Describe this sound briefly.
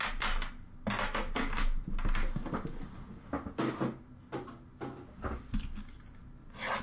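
Plastic wrap being cut and torn off a hockey card tin, in many separate scraping, tearing strokes, with sharp clicks and rubbing as the tin and the packaging inside are handled.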